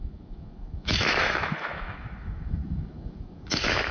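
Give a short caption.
Three shots from a scoped hunting rifle.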